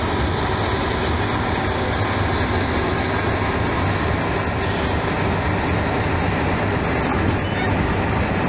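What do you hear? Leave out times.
Class 31 diesel locomotive D5627's English Electric V12 engine idling steadily.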